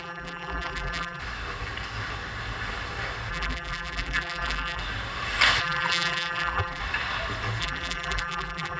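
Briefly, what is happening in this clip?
Ice hockey rink sounds: skate blades scraping on the ice.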